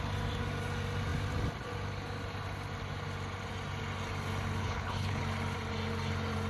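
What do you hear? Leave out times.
Small diesel farm tractor engine running steadily under load as it pulls a trailer of rice sacks.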